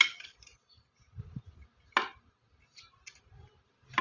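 Three sharp clicks, about two seconds apart, with faint rustling between them, as a wire and its metal terminal are handled on a homemade fish-shocker inverter.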